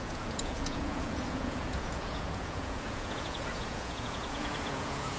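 Outdoor village ambience: a low steady rumble, and from about halfway in, short runs of rapid high-pitched ticking chirps.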